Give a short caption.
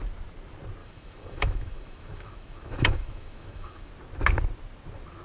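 Wood being chopped.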